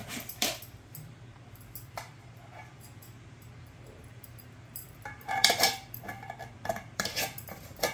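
Stainless steel lid being fitted onto a glass jar of pickled green peppers: a few clinks and knocks of metal on glass, most of them in a cluster about five and a half to seven and a half seconds in, over a low steady hum.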